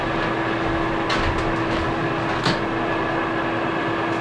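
Steady kitchen room hum, one even tone over a light hiss, with a few faint knocks and a soft sharp click about two and a half seconds in.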